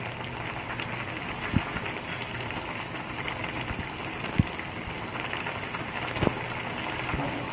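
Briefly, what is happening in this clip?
Squid soup simmering in a wok: a faint, steady bubbling hiss with scattered small pops.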